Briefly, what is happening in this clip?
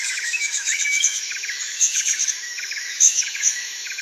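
Birds chirping over a steady trill of insects.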